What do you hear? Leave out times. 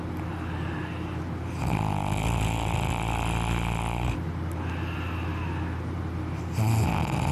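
A young man snoring loudly in deep sleep, lying on his back with his mouth open.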